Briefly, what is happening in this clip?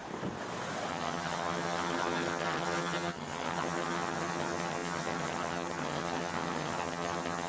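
Shallow rocky stream rushing over rocks in small cascades.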